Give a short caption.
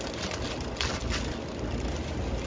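Clear plastic packaging crinkling and rustling in irregular bursts as hands handle a bundle of small bags of diamond-painting drills.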